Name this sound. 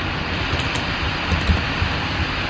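clicking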